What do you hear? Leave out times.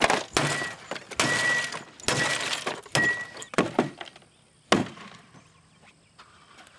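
A television set and grapefruit being smashed.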